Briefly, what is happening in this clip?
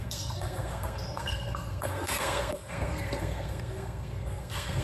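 Table tennis rally: the celluloid ball clicking off the paddles and table.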